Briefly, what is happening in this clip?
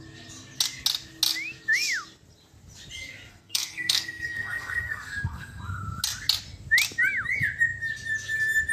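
White-crowned white-rumped shama (Bornean murai batu) singing in bursts: whistled phrases that slide down in pitch, quick runs of repeated notes and short arcing whistles, mixed with sharp clicks and brief pauses between phrases.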